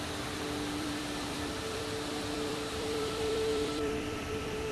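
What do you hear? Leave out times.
Large cascade waterfall rushing: a loud, steady rush of falling water, even and unbroken.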